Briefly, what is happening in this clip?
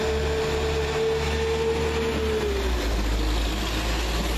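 Two coupled Class 172 Turbostar diesel multiple units pulling out under power, with a low diesel rumble and a steady whine.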